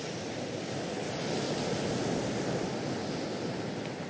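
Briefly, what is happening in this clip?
Ocean waves washing in.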